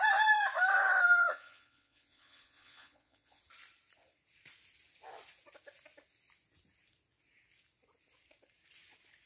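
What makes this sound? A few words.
rooster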